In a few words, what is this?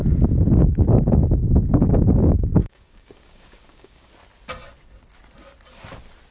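handling noise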